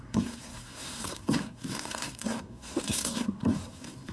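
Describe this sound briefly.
Puffed-up pink slime squeezed and kneaded by hand, crackling and tearing as trapped air bursts out of it in a string of sharp pops.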